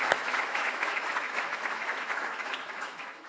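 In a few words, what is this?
applause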